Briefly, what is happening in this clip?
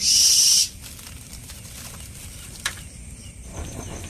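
A woven bamboo hand fan flapping over a charcoal grill to fan the coals into flame, with three loud, short whooshes and a sharp click.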